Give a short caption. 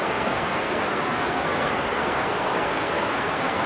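Steady, unbroken rushing hiss of steam venting from the Pisciarelli fumarole.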